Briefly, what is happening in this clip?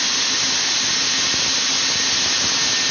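Stand-mounted diamond core drill running steadily, its electric motor whining while the water-fed core bit grinds through a concrete floor slab. The whine wavers and sags slightly in pitch as the bit is fed under load, over a dense grinding hiss.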